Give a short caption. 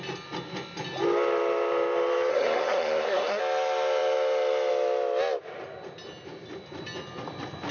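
Narrow-gauge steam locomotive Alaska Railroad No. 152 chugging out of its station, its steam whistle blowing three blasts: a long one, a short one.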